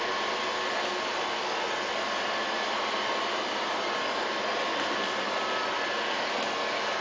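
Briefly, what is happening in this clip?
LL-302 robot vacuum cleaner running with a steady whir and a few faint steady tones.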